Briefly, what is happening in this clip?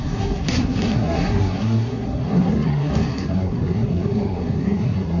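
Electric tram running along the track.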